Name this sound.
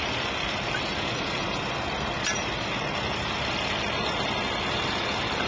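metal post spike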